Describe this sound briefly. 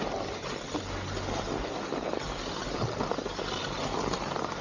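Skis running and scraping over snow on a downhill run, with wind rushing over the microphone: a steady rushing noise with louder hissing scrapes now and then.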